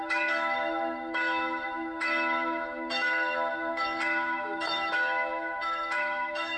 St. Peter and Paul Roman Catholic Church (Rooma Katoliku Kirik), bells, workers lay cobblestones, church door